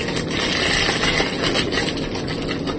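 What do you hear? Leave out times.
Plastic packaging crinkling and rustling as it is handled, with small irregular crackles throughout.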